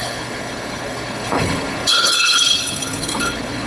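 A knock, then a length of metal round tube clatters down and rings with a high, many-toned metallic ring for just over a second before it dies away.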